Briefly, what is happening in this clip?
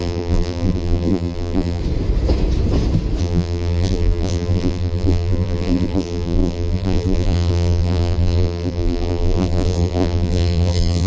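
Passenger express train running along the track: a steady rumble with the rapid clatter of wheels over rail joints.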